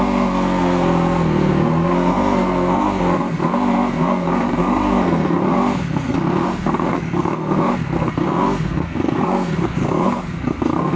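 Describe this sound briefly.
Kawasaki KX250F's single-cylinder four-stroke dirt-bike engine running again after a carburettor clean, idling and revved with short blips of the throttle. The running is choppy and uneven for a stretch before settling.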